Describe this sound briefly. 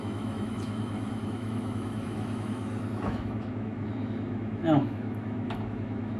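Stout on 75/25 beer gas flowing from a keg stout tap into a pint glass, a steady hiss over a low hum.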